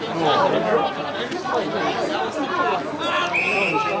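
Many voices of players and spectators calling out over each other, with a short, high umpire's whistle blast near the end as play is stopped after a tackle.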